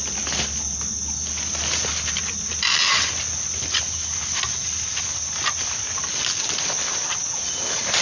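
Steady high-pitched drone of tropical forest insects, with scattered small clicks and two louder short hissing sounds, one about two and a half seconds in and one near the end.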